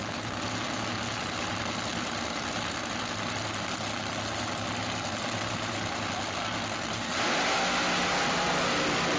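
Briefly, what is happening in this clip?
Supercharged nitromethane-burning fuel altered drag racing engines running at a steady, loud idle.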